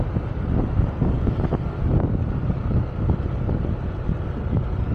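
Motor scooter riding along at steady speed, its small engine running under a rumble of wind on the microphone.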